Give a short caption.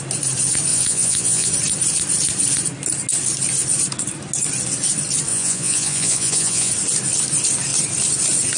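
Wire whisk beating eggs in a stainless steel bowl: rapid, continuous clinking and scraping of the wires against the metal bowl.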